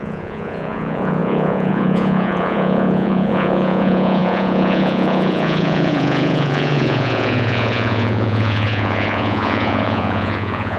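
Rolls-Royce Griffon V12 engine of a Supermarine Spitfire PR XIX running hard in a display pass. Its note drops in pitch as the aircraft goes by, about six and a half seconds in, then carries on at the lower pitch.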